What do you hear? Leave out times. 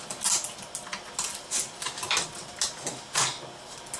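Irregular light clicks and taps of small hand tools, screws and plastic laptop parts being handled on a wooden workbench.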